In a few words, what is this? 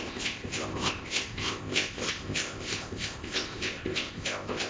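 tapping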